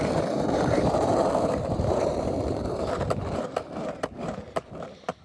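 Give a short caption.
Skateboard wheels rolling over rough asphalt, heard from a chest-mounted camera: a continuous gritty roll that swells and eases with speed, with a few sharp clicks as the wheels cross cracks.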